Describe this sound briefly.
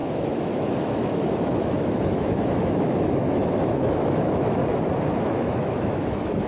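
Ocean surf washing onto the beach, mixed with wind on the microphone.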